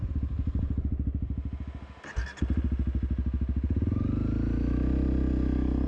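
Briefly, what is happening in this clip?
Honda CRF300L's single-cylinder four-stroke engine running under way, its pitch rising and falling as it revs through the gears.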